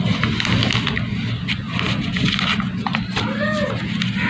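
Sheet of printer paper crinkling and clicking as it is creased and folded into an origami boat, over a steady low hum. About three and a half seconds in, a short rising-then-falling call sounds in the background.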